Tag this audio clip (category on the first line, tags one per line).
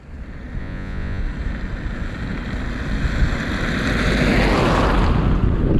Sound effects > Vehicles
traffic
vehicle
car